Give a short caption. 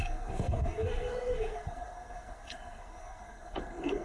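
Plastic clicks and knocks of a car's roof grab handle and its trim clips being pried and pulled out.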